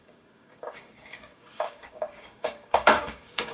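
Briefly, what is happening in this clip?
Hands handling and folding patterned cardstock: paper rustling and scraping, with several short knocks and taps.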